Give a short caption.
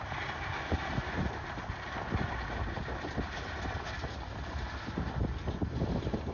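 Komatsu D61PX crawler bulldozer's diesel engine running under load while pushing sand, with its steel tracks clanking and knocking irregularly.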